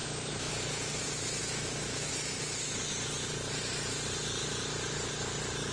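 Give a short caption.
Airbrush spraying white base coat: a steady hiss of air and paint over a low pulsing hum.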